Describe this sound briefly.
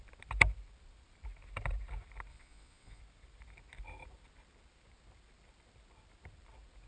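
Wind rumble and handling noise on a quadcopter's GoPro microphone as the landed craft, propellers stopped, is picked up and carried.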